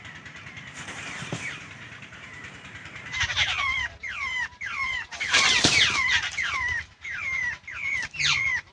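A babbler giving a run of harsh, downward-sliding calls, about two a second, starting about three and a half seconds in and stopping shortly before the end; only faint bird sounds before the run.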